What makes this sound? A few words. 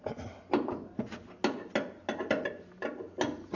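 aircraft wing skin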